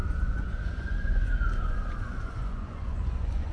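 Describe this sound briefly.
Emergency vehicle siren in a slow wail.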